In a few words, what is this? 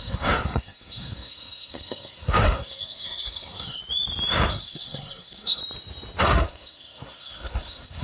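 breathing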